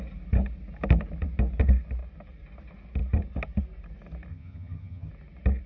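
Wind rumbling on the camera microphone, broken by about nine irregular sharp knocks and thuds, the loudest about a second and one and a half seconds in.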